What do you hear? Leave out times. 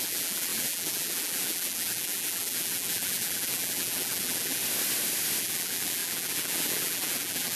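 Steady, loud hiss of a dog sled's runners sliding over snow while the Akita team pulls it.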